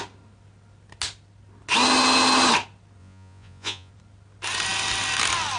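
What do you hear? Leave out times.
Brushless motor and gearbox of a Parkside Performance PSBSAP 20-LI A1 cordless hammer drill running free in about a dozen short trigger pulls.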